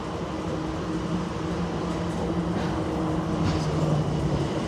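ATL SkyTrain automated people mover car running, heard from inside: a low steady motor hum over rolling and rumble noise. The hum drops slightly in pitch about three and a half seconds in.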